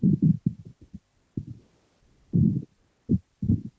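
A string of faint, muffled low thumps coming at irregular intervals over a call microphone, with nothing in the higher pitches.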